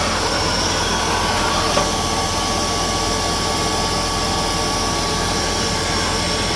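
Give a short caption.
Neato D7 robot vacuum's suction fan and brush running steadily with a thin whine while it is stuck shuffling in a corner.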